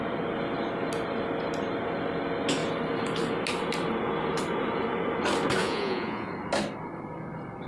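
Office copier running with a steady hum, broken by a few sharp clicks and a louder clunk past the middle, after which its running noise drops. The copier has a paper jam at its exit.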